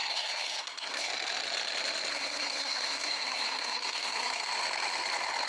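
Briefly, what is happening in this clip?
An electric welding arc crackling steadily in long runs as steel is welded.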